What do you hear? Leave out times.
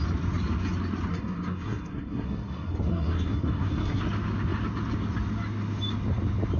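Bulldozer's heavy diesel engine running under load, its note swelling and easing as it pushes, with scattered clicks and clatter.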